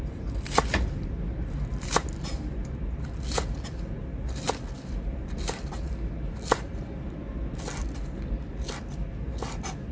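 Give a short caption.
Food being cut in the kitchen.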